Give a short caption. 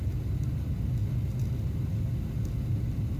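Cabin noise of a Boeing 737-700 on its takeoff roll: the CFM56-7B turbofans at takeoff thrust and the wheels on the runway make a loud, steady low rumble.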